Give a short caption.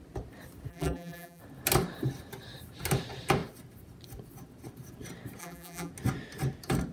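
Phillips screwdriver turning out the captive screws of a CPU heatsink-and-fan assembly: irregular small clicks and short metal scrapes, with a few louder ones now and then.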